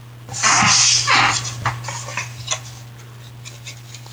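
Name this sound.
cardboard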